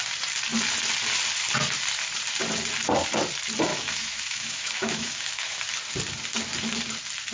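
Leftover rice frying in a pan, a steady sizzle, with a few scrapes and knocks of a metal spoon and spatula on the pans; the loudest knock comes about two and a half seconds in.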